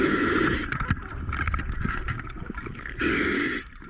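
A diver's exhaled bubbles rushing and gurgling out of the scuba regulator underwater: a long burst ending about a second in and a shorter one near the end, with faint clicks in between.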